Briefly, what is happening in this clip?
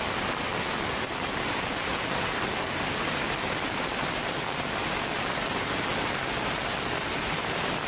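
Heavy rain pouring steadily onto dense foliage and wet, muddy ground, an even unbroken hiss.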